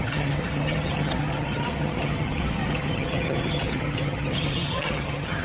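Outdoor ambience: a steady low rumble with faint scattered ticks and a few short high chirps, and one louder click about four and a half seconds in.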